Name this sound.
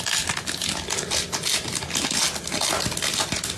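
card pack wrapper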